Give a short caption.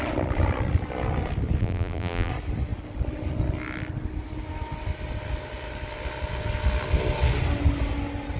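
PSG Dynamics Seven electric RC helicopter flying overhead: its 715 mm main rotor and tail rotor whine with the brushless motor, sliding down and up in pitch as it swoops past.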